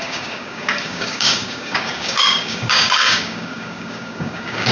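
Hard plastic knocks and clacks from a red plastic burger patty press being handled, its lid and base set down and lifted apart: several separate sharp knocks, with a longer clatter about three seconds in.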